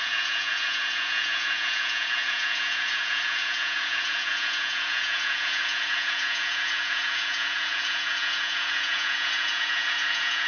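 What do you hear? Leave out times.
Sound decoder in an OO-gauge Heljan Class 28 Co-Bo model locomotive playing the Crossley two-stroke diesel engine sound through its small loudspeaker. The engine runs steadily, thin-sounding with little bass.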